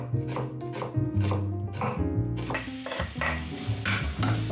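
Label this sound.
chopping and frying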